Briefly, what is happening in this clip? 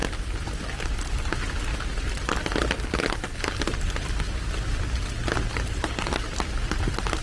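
Steady rain falling, with many scattered sharp taps of single drops striking nearby surfaces.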